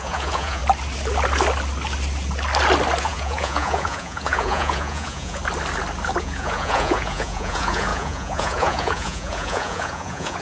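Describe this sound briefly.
A person wading through shallow river water, each stride a swishing splash as the legs push through, in an uneven rhythm.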